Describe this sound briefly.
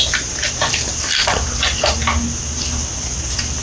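Soft, scattered plastic clicks and taps from the Transformers Studio Series 86 Ratchet action figure's limbs and joints being moved and posed by gloved hands.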